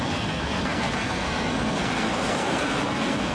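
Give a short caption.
Union Pacific freight locomotive horn sounding several long blasts, with two short breaks, as the train nears a grade crossing.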